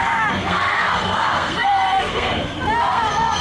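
Crowd of marchers shouting and chanting, many high voices overlapping without a break.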